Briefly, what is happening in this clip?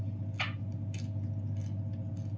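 Close-up chewing of crunchy raw cucumber.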